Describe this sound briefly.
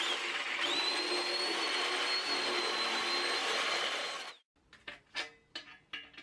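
Handheld electric sheet-metal shear cutting through a sheet-metal panel.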